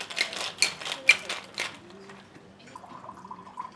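Ice rattling fast in a cocktail shaker for about two seconds. About three seconds in, a thin stream of cocktail begins pouring into a glass with a steady, wavering tone.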